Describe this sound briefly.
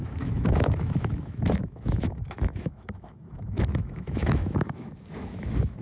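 Handling noise: the microphone covered and rubbed by cloth.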